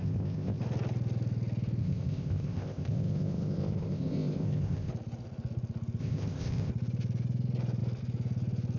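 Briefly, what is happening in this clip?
Small motor scooter's engine running steadily while riding a rough dirt track, with knocks and crackling from the bumpy ground and brush brushing past.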